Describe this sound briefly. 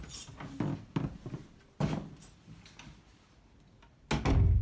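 An interior door's knob is turned and the door opened, with a few clicks and knocks.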